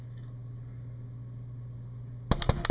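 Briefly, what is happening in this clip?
Handling noise on a handheld camera's microphone.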